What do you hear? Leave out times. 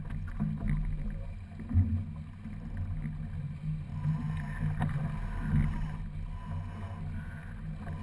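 Wind buffeting the microphone and water rushing along the hull of a sailing keelboat under way.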